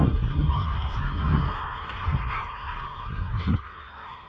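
A crowd of gulls calling continuously, many cries overlapping into a steady clamour. Wind rumbles on the microphone until nearly four seconds in, and after that the calling is fainter.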